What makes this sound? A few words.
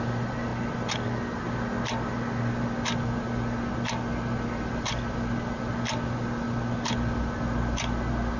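clock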